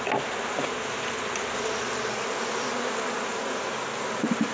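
Honeybees buzzing steadily around an open hive. A sharp knock comes about a third of a second in and a few lighter knocks come near the end, as a wooden frame is handled against the nuc box.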